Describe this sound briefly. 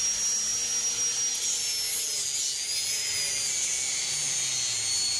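Small electric angle grinder cutting through the fibreglass flange of a mould, its motor whine dipping and recovering in pitch again and again as the disc bites and eases off.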